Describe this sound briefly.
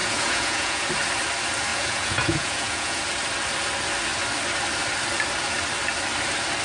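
Chicken and vegetables sizzling in sauce in a metal pan while a wooden spoon stirs them, a steady frying hiss. A few sharp knocks of the spoon against the pan are scattered through it.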